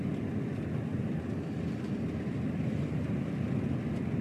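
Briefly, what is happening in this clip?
Truck driving on a wet motorway.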